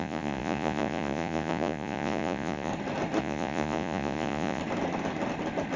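Seidel 7-70 70cc seven-cylinder radial model engine idling steadily on a test stand, running on a methanol and nitro fuel mix.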